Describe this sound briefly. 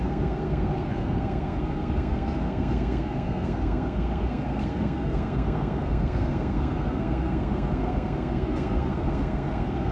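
ChS7 electric locomotive pulling a passenger train out at low speed: a steady electric hum with a whine, growing gradually louder as it approaches, with a few light clicks from the wheels.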